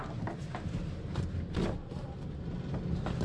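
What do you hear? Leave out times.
Sheet-metal access panel of an air handler being worked loose and lifted off: scattered clicks, knocks and metallic rattles, over a steady low hum.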